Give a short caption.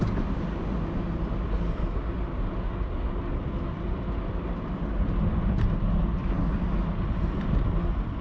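Riding a bicycle through town streets: steady wind rumble on the microphone and tyre and road noise, with traffic in the background.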